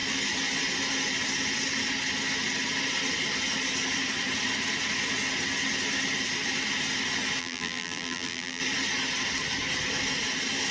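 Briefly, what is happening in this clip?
Countertop glass-jug blender running steadily and loudly, puréeing fresh mint, coriander, tomatoes and chillies into a smooth green chutney.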